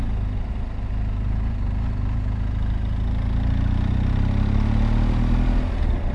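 BMW R 1250 GS Adventure's boxer-twin engine running at low road speed, heard from the rider's position, with its pitch rising gradually in the second half as the bike picks up speed.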